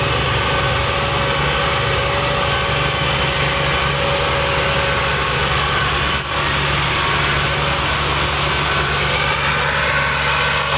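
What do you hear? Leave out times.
Massey Ferguson 240's three-cylinder diesel engine running steadily while hauling a heavily loaded sugarcane trolley, its pitch rising and falling slightly a few times.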